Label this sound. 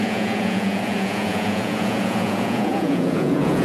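motorcycle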